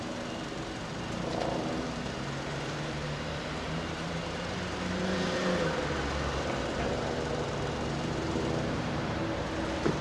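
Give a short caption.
Engines of heavy work vehicles and traffic running steadily, their pitch rising and falling as they rev a few times.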